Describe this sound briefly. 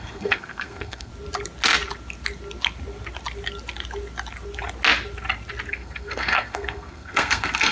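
Small pebbles clicking and clacking on a hard tabletop and against a boxer dog's teeth as it mouths them up. Irregular clicks throughout.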